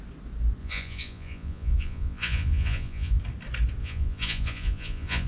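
Scattered light clicks and small metallic taps of hardware handled by hand, as bolts are started into the X-axis gantry block of an Ender 3 3D printer, over a low steady hum.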